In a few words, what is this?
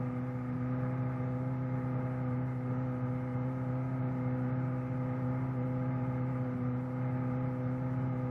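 outboard motor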